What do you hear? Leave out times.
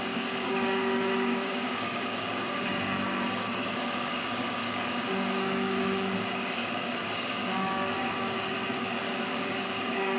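End mill on a CNC mill cutting a pocket in cast iron: a steady machining noise from the spindle and cutter.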